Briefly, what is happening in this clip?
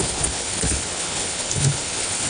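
Computer keyboard keys being typed in short, scattered bursts.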